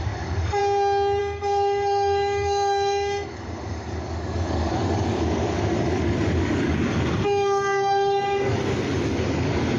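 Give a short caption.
Horn of an engineering train.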